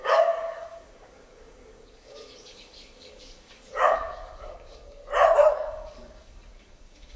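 A dog barking three times, single barks a few seconds apart, the middle two closer together.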